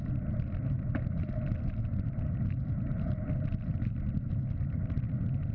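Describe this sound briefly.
Steady rushing wind and road rumble on a camera microphone moving at speed along a road.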